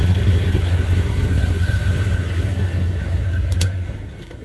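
An old pickup truck engine idles steadily, with a faint constant whine above the low rumble. Near the end it dies away to quiet.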